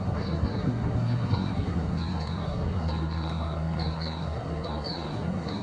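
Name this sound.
bird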